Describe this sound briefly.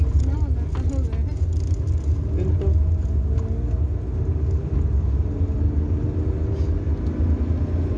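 Vehicle engine running with heavy road rumble, heard from inside the cabin while driving.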